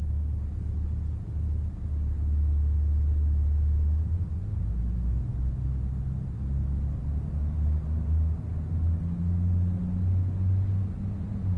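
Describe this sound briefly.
Low, steady rumble of an approaching BNSF freight train's diesel locomotives (GE ES44C4 leading).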